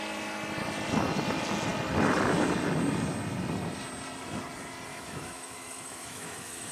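Saito FG-60R3 three-cylinder four-stroke radial petrol engine of a large radio-controlled Pietenpol Air Camper model running steadily in flight overhead. A loud rough rushing noise covers the engine note from about one and a half to three and a half seconds in, and the engine is fainter after that.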